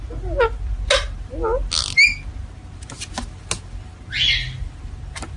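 Indian ringneck parakeets chattering: short warbling notes that slide up and down, sharp clicks, a loud chirp about two seconds in, and a short raspy call around four and a half seconds.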